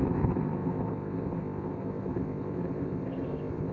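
Steady rushing cabin noise of a jet airliner in cruise flight, heard inside the cabin by the window over the wing-mounted engine.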